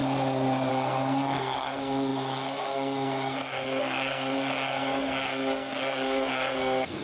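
Electric random orbital sander with 120-grit paper running steadily, a motor hum over a sanding hiss, as it levels the glued edges of a wooden box. It switches off near the end.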